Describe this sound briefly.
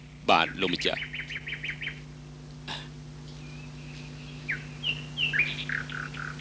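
Birds chirping.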